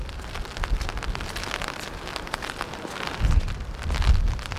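Rain pattering on a clear plastic umbrella held overhead: a dense, continuous spatter of drop taps. Low wind rumble on the microphone swells about three and a half and four and a half seconds in.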